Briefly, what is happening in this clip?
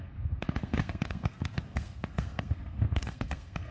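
Fireworks display: aerial shells bursting in a rapid, dense string of bangs.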